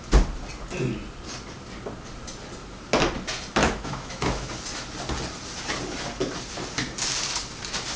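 A few sharp knocks, then crumpled packing paper rustling and crinkling as it is pulled out of a cardboard shipping box.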